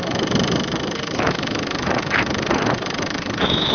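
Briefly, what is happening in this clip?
Steady wind buffeting the microphone, with choppy water slapping around a small boat and a few splashes.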